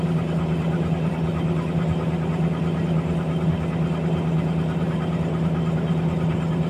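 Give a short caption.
Large vertical band sawmill running: a steady low hum with a rough, rattling noise above it, unchanged throughout.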